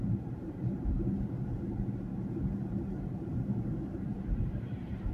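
A car driving at steady speed, heard from inside the cabin: a steady low rumble of engine and tyre noise with a constant low hum.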